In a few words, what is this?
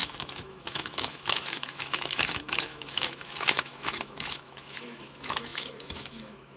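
card pack wrapper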